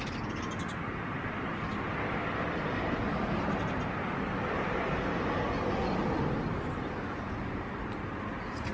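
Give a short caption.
Steady outdoor background rumble that swells and eases.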